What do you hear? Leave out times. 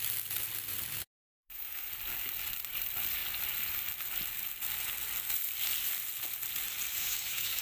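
Sambal sauce sizzling and bubbling in a metal wok.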